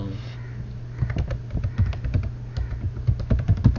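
Typing on a computer keyboard: a run of irregular keystroke clicks as a word is typed, over a steady low hum.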